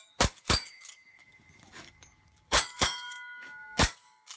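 Lever-action rifle fired in quick succession, six shots in all, mostly in pairs about a third of a second apart. Each shot is followed by the ring of a steel target being hit.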